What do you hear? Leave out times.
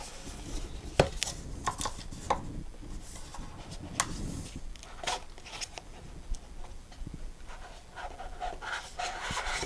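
Hands handling a cardboard box: scattered sharp taps and clicks, with stretches of cardboard scraping and rustling as the box is opened and the inner card tray slid out.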